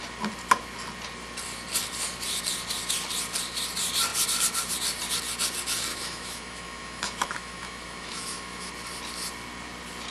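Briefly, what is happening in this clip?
Hand-sanding the edge of a flat cutout in short, quick rubbing strokes, faint.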